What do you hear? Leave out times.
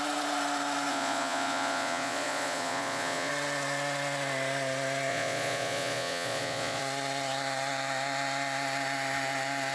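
Stihl chainsaw in a chainsaw mill ripping an ash log lengthwise, running at full throttle under load.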